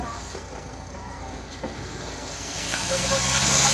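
Motor vehicle engine running, with a low hum and a hiss that grow louder near the end.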